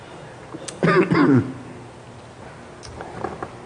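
A person clears their throat once, a short two-part sound about a second in. Faint clicks and rustling follow near the end.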